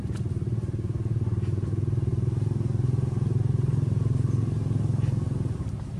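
A small motor engine running steadily, swelling a little around the middle and easing off near the end.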